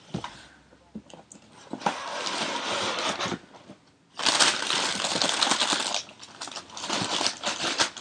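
White tissue paper inside a shoebox rustling and crinkling as it is folded back from a pair of sneakers, in three long bursts, after a couple of short knocks near the start.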